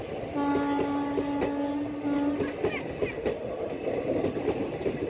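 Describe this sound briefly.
Indian Railways passenger coaches running past close by, their wheels clattering over rail joints in a steady rhythm of loud clicks.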